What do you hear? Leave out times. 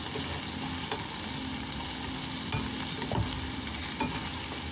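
Salmon fillets sizzling in oil in a nonstick frying pan.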